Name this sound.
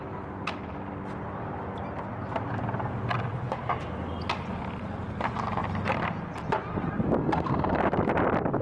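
racket ball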